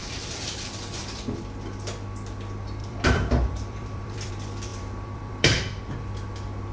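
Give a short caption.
Kitchen work: scattered knocks and clatter of pots, dishes and utensils over a steady low hum.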